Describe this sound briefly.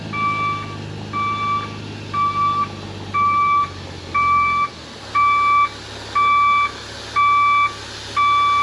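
Semi truck reversing.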